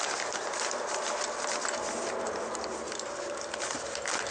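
Plastic packaging wrap crinkling and small handling clicks as a new diesel fuel injection pump is handled in its box, with a cluster of crinkles about four seconds in.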